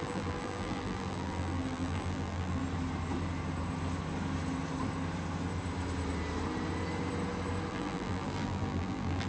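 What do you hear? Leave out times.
Hitachi excavator's diesel engine running steadily while it digs.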